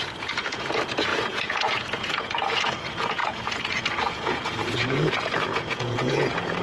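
Raccoons clawing and scrabbling at a small wooden toy castle: irregular scratches, clicks and light knocks of claws on wood.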